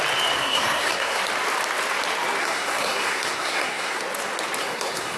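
An audience applauding, a steady patter of hand claps that thins out a little toward the end.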